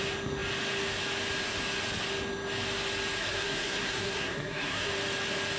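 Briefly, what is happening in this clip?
Large-format inkjet printer running while printing on vinyl.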